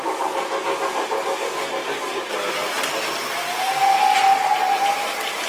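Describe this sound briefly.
Electric model trains running on the layout's track: a steady rapid clicking and whirring of wheels on rail and small motors.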